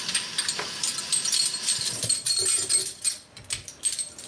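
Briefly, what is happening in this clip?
Dishwashing at a kitchen sink.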